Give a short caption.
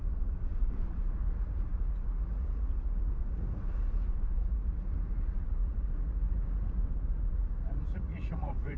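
Inside a moving car: steady engine and tyre rumble with wind noise coming in through an open window.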